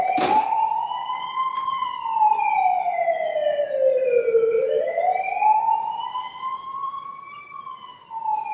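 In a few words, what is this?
siren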